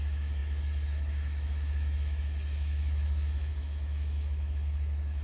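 Steady low rumble of an LIRR diesel locomotive running, even in level with no rise or fall in pitch.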